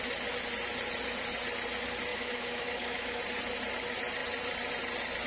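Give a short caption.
Band sawmill running with a steady mechanical drone while sawing teak.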